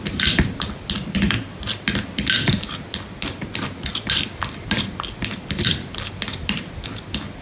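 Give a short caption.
Small metal spoon clicking and scraping against a ceramic bowl in quick, irregular strokes, as egg yolk and soft white cheese are mashed and stirred into a creamy paste.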